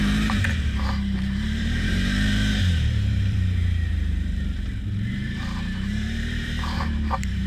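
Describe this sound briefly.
Can-Am Outlander 650 ATV's V-twin engine running on Apache 360 tracks in snow.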